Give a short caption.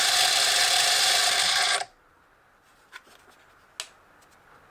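Electric scooter starter motor spinning a model V-twin engine's flywheel through a 4-to-1 toothed-belt reduction and sprag-bearing clutch.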